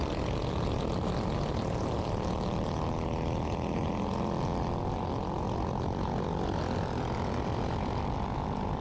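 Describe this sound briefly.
Minibike's small engine running hard at high revs, its pitch rising and falling now and then with the throttle.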